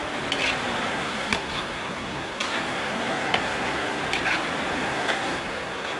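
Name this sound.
stir-frying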